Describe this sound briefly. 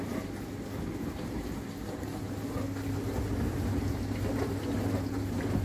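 Electra dishwasher running mid-cycle: a steady low mains hum with a rushing wash noise over it.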